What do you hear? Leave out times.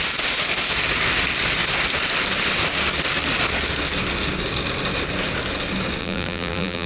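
Plastic sheeting crinkling and rustling as it is moved about, a dense crackle like rain. It thins out for a while.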